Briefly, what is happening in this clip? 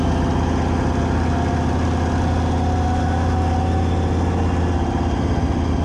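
Supercharged big-block Mopar V8 of a mid-engine 1952 Plymouth drag car, heard from inside the cabin while driving. It holds a steady low note.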